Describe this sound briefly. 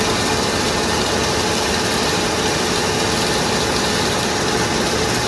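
Tractor engine droning steadily, heard from inside the cab.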